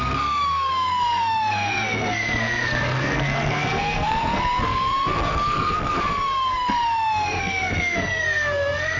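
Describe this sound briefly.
Police motorcycle siren wailing.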